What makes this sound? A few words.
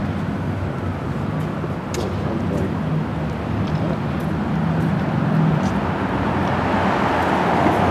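traffic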